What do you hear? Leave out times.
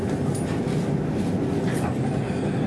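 Tram running along street track, heard from inside the car: a steady low rumble with many scattered clicks and knocks from the wheels on the rails.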